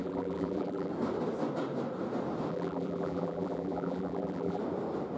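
Northern line 1995-stock tube train running through a tunnel, heard from inside the carriage: a loud, steady rumble with a few sharp clicks about one and a half seconds in.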